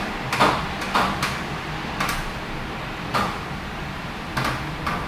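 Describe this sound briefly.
Rain falling.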